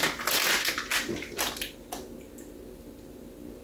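Small retail packaging crinkling and tearing as it is pulled open by hand: a run of irregular crackles for about two seconds, then it stops.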